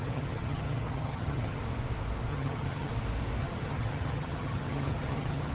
SBG, El Pujol - Siega
En las dos primeras semanas de Julio tiene lugar la siega en prácticamente todos los campos de la zona. Aquí una segadora realizando su faena en el campo cercano a El Pujol. WLD
St Bartomeu del Grau, Spain